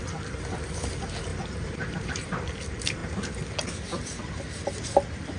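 Raw chicken skin being pulled off the meat by hand: faint, scattered small wet clicks and peeling sounds, with one sharper click near the end, over a low steady background hum.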